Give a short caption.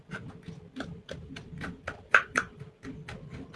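Kitchen knife slicing fresh turmeric root finely on a wooden cutting board.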